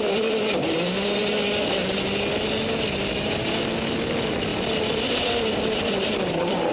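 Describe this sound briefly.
Go-kart engine heard from on board, running hard down the straights. Its pitch drops and climbs again a few times as the kart slows for corners and accelerates out, under a steady hiss of wind on the microphone.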